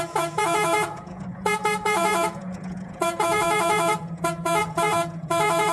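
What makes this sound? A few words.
car horn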